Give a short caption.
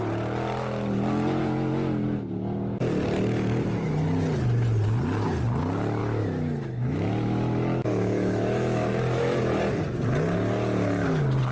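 Trophy Truck Spec desert race trucks' V8 engines revving hard as they accelerate past, one truck after another, the pitch climbing and dropping with each gear and pass. The sound breaks off abruptly a few times where one pass cuts to the next.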